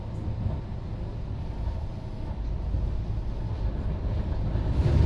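Running noise of a Tobu 50070 series electric train: a steady low rumble of wheels on rail, growing louder near the end.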